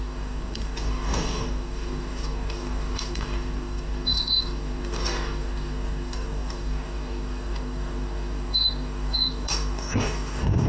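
Low, steady electrical hum with many overtones, as picked up by a recording microphone, with a few faint clicks scattered through it. A couple of louder short sounds come near the end.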